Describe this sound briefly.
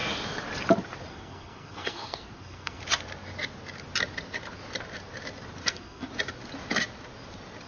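Metal stain cans and tools being handled on a wooden workbench: irregular sharp clicks, taps and a few knocks, about a dozen in all.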